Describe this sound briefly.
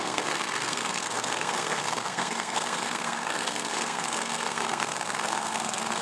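Top Fuel dragster engines.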